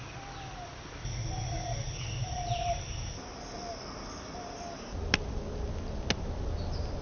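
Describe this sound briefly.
Outdoor nature ambience edited in abrupt cuts.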